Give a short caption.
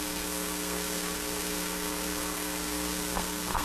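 Electrical mains hum picked up by a telephone pickup coil on a sound-powered telephone's receiver, with two faint clicks.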